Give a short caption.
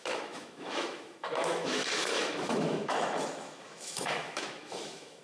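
Hockey pucks and sticks in a goaltending shooting drill: a run of about ten sharp knocks and thuds, each with an echoing tail, as pucks are shot and strike the goalie's pads, stick and the boards.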